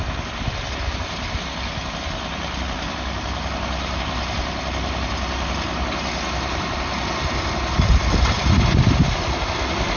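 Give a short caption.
John Deere tractor running under load while pulling a Respiro R3 belt merger through windrowed hay, a steady engine hum mixed with the merger's working noise.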